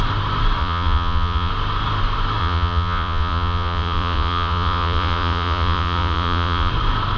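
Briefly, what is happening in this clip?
A road vehicle running steadily, a continuous low engine and road rumble.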